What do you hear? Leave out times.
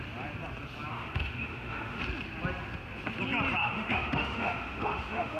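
Indistinct voices murmuring over steady background noise in a large sports hall, with a few sharp knocks.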